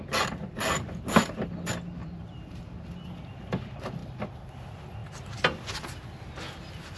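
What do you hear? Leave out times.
Hand ratchet wrench clicking in quick runs as bolts are backed out of a car's wheel-well liner, with a few louder knocks in between.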